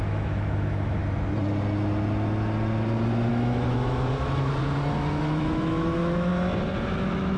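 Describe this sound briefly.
Carburetted Yamaha YZF-R1 inline-four engine under way, its note rising and falling slowly several times as the bike speeds up and eases off, over a steady rush of noise.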